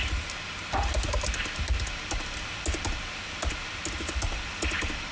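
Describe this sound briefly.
Typing on a computer keyboard: irregular clusters of short key clicks with soft low thuds as a file name is entered.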